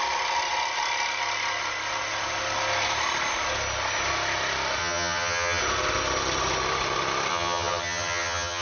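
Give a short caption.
Chicago Electric reciprocating saw running steadily as its blade cuts through the steel exhaust pipe at the muffler, a high motor whine over the rasp of the blade on metal.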